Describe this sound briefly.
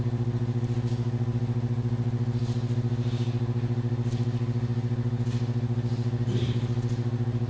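A steady, unchanging electrical hum with evenly spaced overtones, typical of mains hum in a sound system. Over it come a few faint rustles of thin paper pages being turned.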